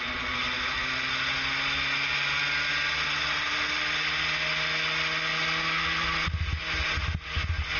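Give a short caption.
Kid kart's small single-cylinder engine running hard through a lap, its pitch rising slowly on the straights and falling back into the corners, with a few brief drops in level. A low wind rumble buffets the onboard microphone.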